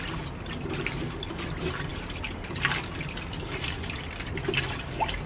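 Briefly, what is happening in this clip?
Fisher & Paykel Washsmart top-load washing machine agitating a load in water: irregular sloshing and splashing over a steady low motor hum.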